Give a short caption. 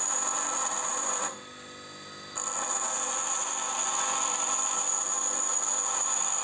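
Bench grinder wheel grinding a steel lathe tool bit, a steady high-pitched grinding whine with sparks flying.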